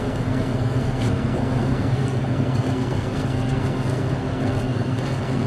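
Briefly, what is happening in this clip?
Steady hum of a kitchen machine's motor.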